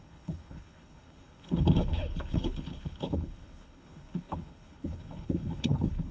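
Knocks and low rumbling on a plastic sit-on-top kayak's hull, in two bouts, the first and louder one about one and a half seconds in.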